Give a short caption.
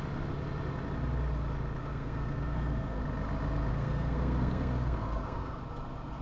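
Engine of a Mercedes-Benz Citaro G C2 articulated city bus running while the bus stands at a stop.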